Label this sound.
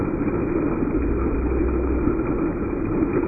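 fountain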